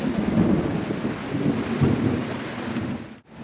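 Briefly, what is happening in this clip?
Heavy rain pouring onto a street and tin roofs, with low rumbling thunder.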